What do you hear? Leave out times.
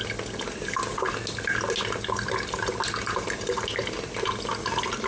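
Thin stream from a kitchen faucet trickling into a stainless steel sink, with many irregular drips and small splashes.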